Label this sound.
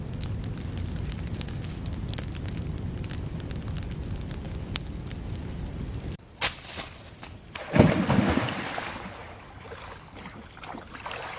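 water splashing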